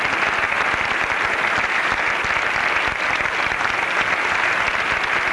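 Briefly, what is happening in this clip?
Theatre audience applauding steadily, a dense, even clapping that does not let up.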